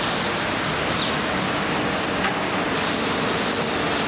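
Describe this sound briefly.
Steady rushing ambient noise at an elevated BTS Skytrain station.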